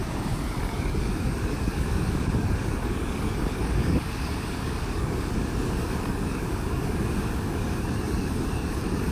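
Water gushing out of a dam's outlet tunnel and churning in the channel below, a steady rushing noise, with wind buffeting the microphone and a brief louder gust about three and a half seconds in.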